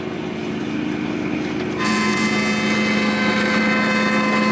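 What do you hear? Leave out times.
Railway rotary snowplow motor car running along the track, its engine hum and the rush of its snow blower growing louder as it comes close and passes.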